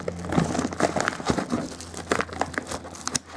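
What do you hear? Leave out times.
Metallic bubble mailer crinkling and rustling as it is handled and pulled open by hand, a dense run of irregular crackles.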